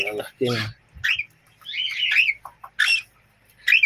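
Young pet birds, cockatiel chicks among them, giving short, high chirps, repeated several times at uneven intervals.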